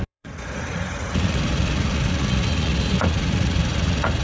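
Busy market-street noise with a steady low engine rumble, cut off for a moment just after the start. Two sharp knocks ring out about three and four seconds in.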